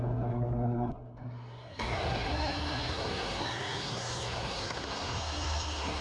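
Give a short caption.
A drill press runs with a steady motor hum while a cobalt bit drills through the very hard steel of a chainsaw bar, in bursts of grinding noise. After a short break it drills 1/4-inch plywood.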